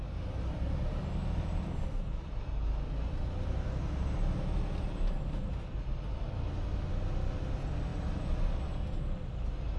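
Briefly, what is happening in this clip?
Semi truck on the move.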